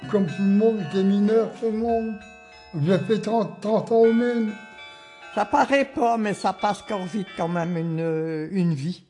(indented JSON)
{
  "title": "Rue Duguesclin, Lens, France - \"On s'dit Quoi ?\" Installation sonore dans les jardins du Louvre Lens - été 2020",
  "date": "2020-07-15 14:32:00",
  "description": "\"On s'dit Quoi ?\"\nInstallation sonore dans les jardins du Louvre Lens - été 2020\nCommande du Louvre-Lens\nTeaser de l'installation.",
  "latitude": "50.43",
  "longitude": "2.80",
  "altitude": "45",
  "timezone": "Europe/Paris"
}